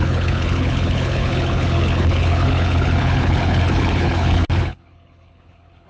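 Tractor diesel engine running loudly and steadily at close range with a deep hum. It cuts off abruptly about five seconds in, leaving only a faint low rumble.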